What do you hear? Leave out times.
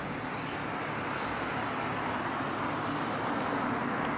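Street traffic.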